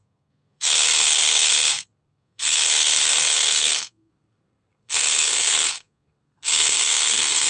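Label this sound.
tattoo machine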